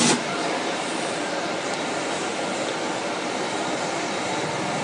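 High-pressure gas wok burners running with a steady rushing noise. There is a brief loud burst of noise right at the start.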